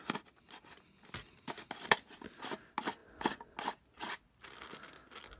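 Hard plastic clicking and scraping as hands twist and work the body of a collapsible LED camping lantern: a string of irregular sharp clicks, the loudest about two seconds in.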